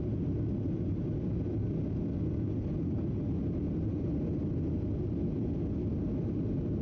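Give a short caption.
Steady cabin noise inside a Boeing 737-700 climbing out after take-off, heard from a window seat by the wing: the CFM56-7B engines at climb power and the rush of airflow, a deep even drone that holds level throughout.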